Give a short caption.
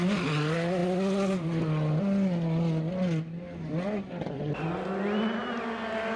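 A Hyundai i20 R5 rally car's turbocharged four-cylinder engine running at high revs on gravel, its pitch stepping up and down with gear changes.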